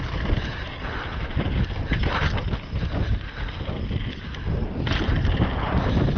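Wind buffeting an action camera's microphone during a downhill mountain bike run, with a steady rumble of tyres and rattling bike over rough trail and a couple of sharp knocks from hits on the ground.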